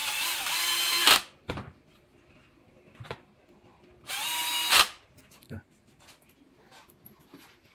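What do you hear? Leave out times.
Cordless electric screwdriver driving screws into an electric unicycle's battery mount.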